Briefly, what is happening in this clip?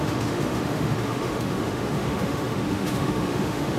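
Bone-in pork chops sizzling on a hot griddle top: a steady frying hiss.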